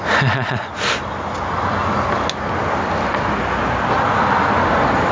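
A brief burst of voice near the start, then a car's engine and tyre noise building steadily louder, with a single sharp click in the middle.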